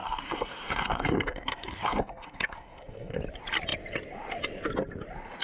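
Water splashing and sloshing around a camera held at the surface while swimming, with repeated sharp splashes, the loudest about two seconds in and again near five seconds.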